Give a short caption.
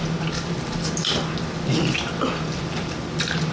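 Close-up eating sounds: biting and chewing corn on the cob and shells and cheese, with scattered sharp mouth smacks and clicks of a fork on a plate.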